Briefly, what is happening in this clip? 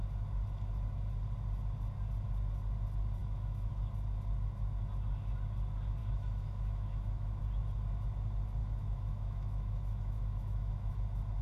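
Steady low rumble of background noise with a faint hum, unchanging throughout, with no distinct events.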